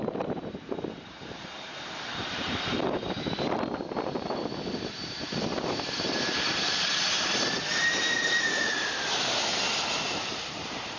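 Boeing 747's four turbofan engines on landing approach, passing low overhead: a loud jet sound with high whining tones that drop in pitch as the plane goes past, about two-thirds of the way in. Wind gusts on the microphone are heard before the whine builds.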